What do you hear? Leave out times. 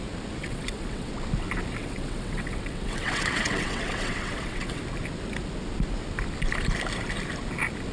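Kayak paddle strokes splashing and dripping in shallow creek water, coming in several separate bursts.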